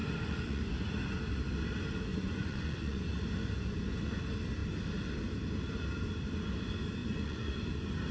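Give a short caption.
Steady, unchanging heavy vehicle rumble with a constant high whine above it, holding at an even level throughout.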